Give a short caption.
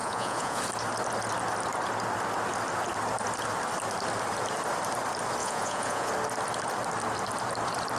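Small bubbler fountain: water welling up and splashing back into its bowl, a steady trickling.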